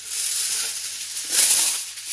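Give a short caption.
Aluminium kitchen foil crinkling as a sheet is handled and spread flat, in two long rustling stretches with a quieter gap between them.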